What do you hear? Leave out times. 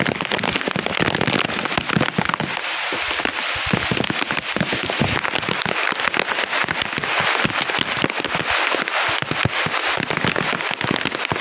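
Typhoon rain and wind: heavy rain pelting down in a dense crackle of drops, with irregular gusts buffeting the microphone.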